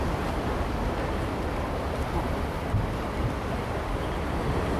本福村, Hsiao Liouciou Island - Waves and tides
Waves and tides, Birds singing
Zoom H2n MS+XY